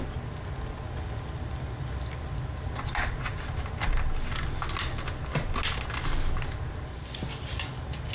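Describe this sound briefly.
Irregular clicks and knocks of hard plastic and metal computer parts being handled and fitted, as cables are routed and a graphics card is set into a motherboard's PCIe slot.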